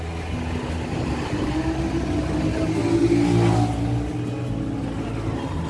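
Motorcycle engine running while riding along a road, with traffic noise around it; the sound swells and is loudest about two and a half to three and a half seconds in, then settles back.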